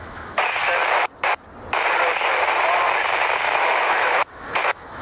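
Railroad two-way radio transmission on a scanner: a loud burst of hissy, narrow-band radio static with a faint garbled voice, keying on about half a second in, breaking up twice, and cutting off near the end.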